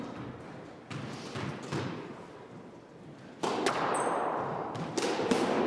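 Squash rally: the ball struck by rackets and smacking off the court walls, about six sharp hits, each with an echoing ring, the loudest from about three and a half seconds in.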